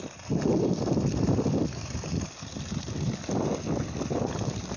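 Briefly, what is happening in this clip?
Wind buffeting the microphone in uneven gusts, over the steady rush of water pouring from a borewell's discharge pipe onto the ground.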